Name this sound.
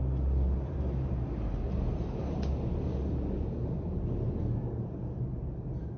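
rumble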